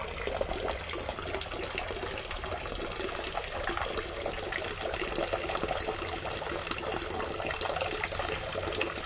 Espace culturel Assens, Nussernte trocknen
Assens, Nüsse trocknen lassen, Brunnengeräusche